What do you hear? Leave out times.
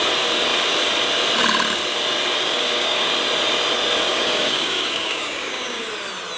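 Electric hand mixer running at medium speed, its steady motor whine and whirring beaters whipping warmed whole eggs and sugar into a foam for a genoise.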